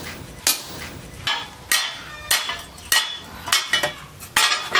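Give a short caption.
Hammer blows ringing on a steel tractor disc-plough blade clamped in a vise.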